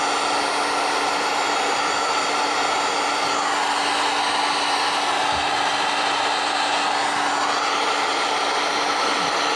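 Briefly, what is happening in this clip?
Electric heat gun blowing steadily, with a constant motor hum, as it shrinks heat-shrink tubing over soldered wire splices.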